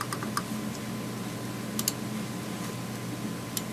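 Computer mouse clicking: a quick run of small clicks right at the start, then single clicks about two seconds in and near the end, over a low steady hum.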